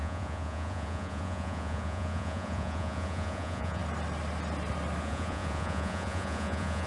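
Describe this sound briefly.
Old Komatsu crawler bulldozer's diesel engine running steadily with a low throb while it pushes earth and gravel.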